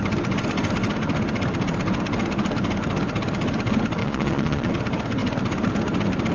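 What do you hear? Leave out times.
Steady, even running noise of a 7.5-inch gauge ride-on miniature train moving along its track, with no breaks or distinct events.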